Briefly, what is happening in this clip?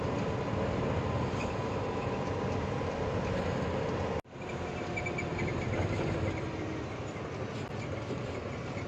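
Truck engine and road noise heard from inside the cab while driving, steady throughout.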